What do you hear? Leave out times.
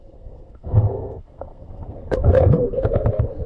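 Muffled underwater sound through a waterproof camera housing.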